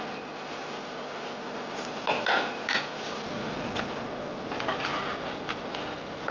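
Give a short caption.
A pot of thick beef satay broth simmering, with scattered short clicks and pops.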